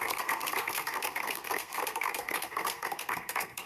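A small group of people applauding: quick, overlapping hand claps that stop just before the end.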